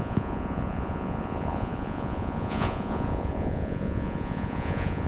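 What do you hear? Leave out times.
MBTA Red Line subway train slowing along a station platform, heard from inside the car.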